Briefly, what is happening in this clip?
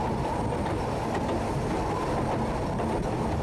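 Narrow-gauge Ffestiniog Railway train running along the line: a steady, loud rumble of carriage wheels on the rails, with a faint high squeal coming and going.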